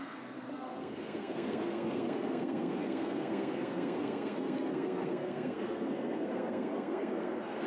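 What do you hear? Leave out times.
A train moving along the track.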